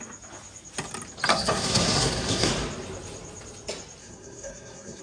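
Kitchen clatter of ladles and pots: a few clicks and knocks, with a louder splashing rush for about a second and a half near the middle as broth is ladled and poured.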